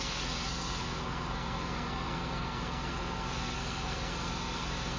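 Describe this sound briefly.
Sandblaster blasting glass beads.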